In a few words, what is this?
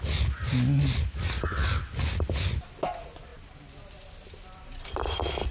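grinding stone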